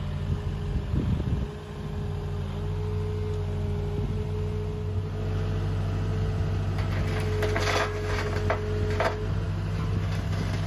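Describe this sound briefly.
Cat 306 CR mini excavator's diesel engine running steadily while its hydraulics work the arm and tilting bucket.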